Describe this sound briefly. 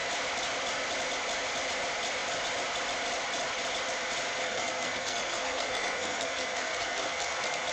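Suzuki 40 hp outboard motor running steadily at one even speed, on a test run with a newly fitted CDI ignition unit.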